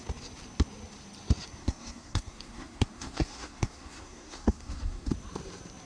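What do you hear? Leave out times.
Soccer ball being juggled and kicked with the feet.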